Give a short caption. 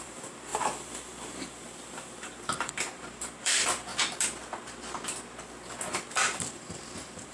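Small wooden dollhouse stove part and a utility knife handled and worked on a tabletop.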